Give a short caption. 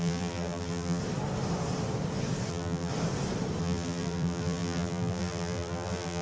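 CNC laser cutting machine cutting thin sheet steel.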